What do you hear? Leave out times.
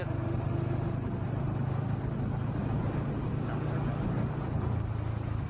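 Steady low engine drone with road and wind noise from the vehicle carrying the camera, cruising at an even speed.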